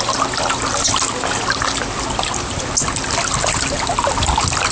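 Small lake waves lapping and trickling against a rocky shoreline: a faint, irregular patter of little splashes and ticks over a soft wash of water.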